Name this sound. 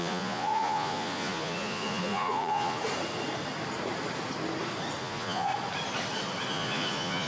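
animal calls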